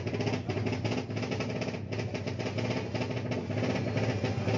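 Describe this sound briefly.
Racing motorcycle engine running loudly, a rapid, rattling train of firing pulses.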